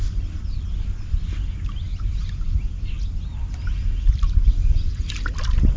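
Open-air ambience: a low, fluttering rumble, likely wind on the microphone, with faint scattered bird chirps and a brief cluster of sharper chirps about five seconds in.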